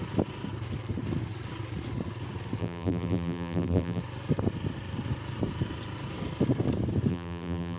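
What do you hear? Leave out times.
Trail motorcycle engine running at low speed on a rough dirt track, with frequent irregular knocks and jolts from the bumps.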